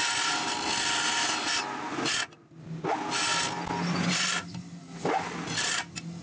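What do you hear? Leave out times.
Wood lathe spinning a wooden ring while a hand-held turning chisel scrapes into its inner groove.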